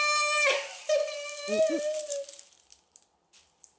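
Excited voices: a high, shrill note held for under a second, then a second drawn-out call of "せー" mixed with laughter. After that only a few faint clicks are heard.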